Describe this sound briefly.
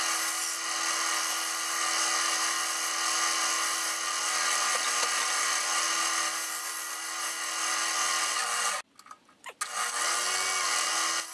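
Wood lathe running with a steady motor whine while a hand-held gouge cuts into a spinning block of 2x8 construction lumber, hollowing a bowl-shaped recess, with a rough scraping hiss from the cut.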